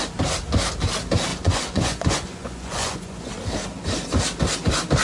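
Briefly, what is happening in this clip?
Fingertips dabbing and rubbing acrylic paint on canvas.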